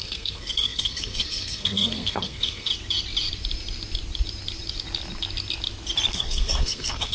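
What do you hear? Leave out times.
Dense night chorus of quick, high, repeated chirps from insects, running on without pause.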